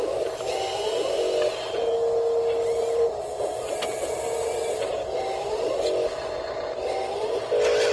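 Electric motors and gearboxes of a radio-controlled model excavator whirring in short spurts as its boom and arm move. Each spurt rises in pitch as it starts, with steadier held whines between, and it stops and starts over and over.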